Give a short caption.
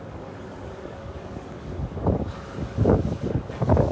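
Wind buffeting a phone microphone in loud, rough gusts over a steady low background rumble.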